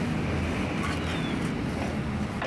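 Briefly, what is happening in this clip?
Wooden spoon stirring and scraping onions frying in oil in a clay pot, with repeated knocks of the spoon against the pot over a steady sizzle, as the new pot is seasoned.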